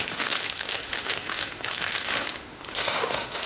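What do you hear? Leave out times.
Clear plastic packaging bag crinkling and rustling in repeated bursts as a new part is unwrapped by hand.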